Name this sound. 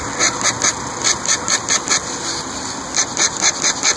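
dip pen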